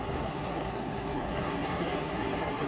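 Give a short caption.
ADC commercial dryer's blower fan running on a freshly installed used replacement motor: a steady rush of air with a steady hum.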